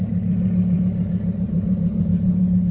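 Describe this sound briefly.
Lamborghini Huracán V10 engine running at low revs, a loud steady low drone whose pitch steps up and down a few times as the car creeps along.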